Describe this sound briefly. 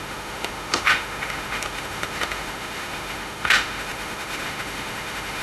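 Playing cards being handled in the hand.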